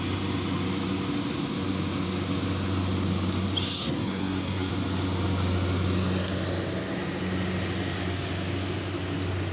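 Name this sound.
harvester engine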